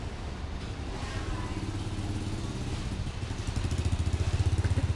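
A motorbike engine running close by, getting louder from about halfway in and loudest near the end, over a steady low background hum.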